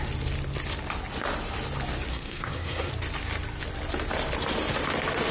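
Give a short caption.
Plastic postal mailer bag crinkling and rustling as it is slit with a craft knife and pulled open by hand.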